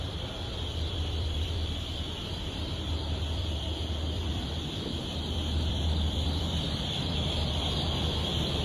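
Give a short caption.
Steady machine drone of a factory workshop: a low hum under a high hiss, slowly growing louder.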